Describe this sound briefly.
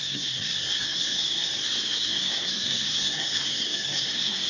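A steady chorus of insects: an even, high-pitched buzz that does not let up.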